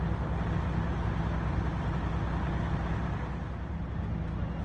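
Fire truck engines running steadily: a continuous low rumble under a hiss. The upper hiss drops away about three and a half seconds in, while the low rumble carries on.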